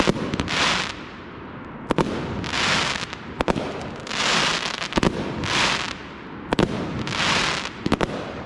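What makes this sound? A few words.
firework cake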